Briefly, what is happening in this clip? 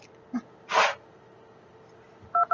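Original iPhone (iPhone 2G) phone keypad playing touch-tone beeps as digits are tapped: two beeps.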